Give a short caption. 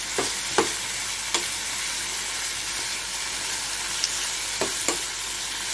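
Boneless chicken pieces frying in oil in a nonstick frying pan with a steady sizzle. A spoon knocks and scrapes against the pan now and then as the chicken is stirred.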